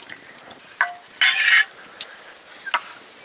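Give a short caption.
Metal kitchenware clinking and scraping in irregular bursts.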